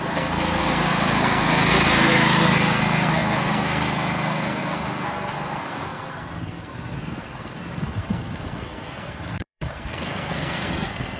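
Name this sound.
ATV engine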